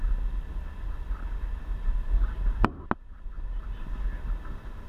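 Low, steady rumble of a moving road vehicle heard from inside, engine and tyre noise, with two sharp clicks close together about three seconds in.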